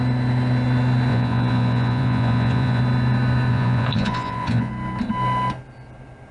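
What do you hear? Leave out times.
AnyCubic Linear Plus delta 3D printer's stepper motors humming steadily as the carriages drive to home.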